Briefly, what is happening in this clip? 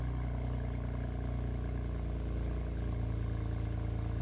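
BMW E92 335i's turbocharged straight-six, fitted with an Eisenmann Race exhaust, starting.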